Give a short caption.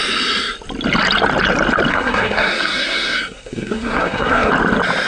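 Scuba regulator breathing underwater.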